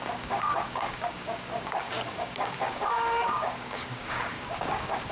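Chickens clucking faintly with short repeated calls, and one louder drawn-out call about two and a half seconds in.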